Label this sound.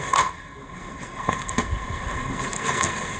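hatchet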